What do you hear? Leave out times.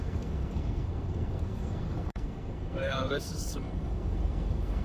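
The diesel engine of a loaded tractor-trailer heard from inside the cab, a steady low drone over road noise that rises and falls several times with engine speed on a winding mountain road.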